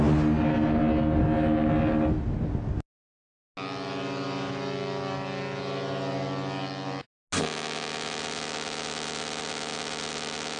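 Ship's horns sounding one after another. A loud blast from RMS Queen Elizabeth 2 fades and stops about two and a half seconds in. After a short gap, SS Norway sounds a steady blast of about three and a half seconds, several pitches at once like a chord. After another brief break comes a second long, steady horn blast of about five seconds from a cruise ship.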